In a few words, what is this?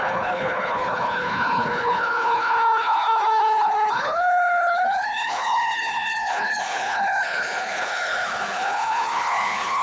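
fire truck siren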